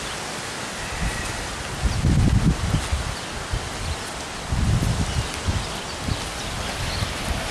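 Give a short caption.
Rustling and irregular low thumps as a horse is ridden at a walk and turned, its rider's long poncho flapping against the horse. A bird chirps briefly a few times.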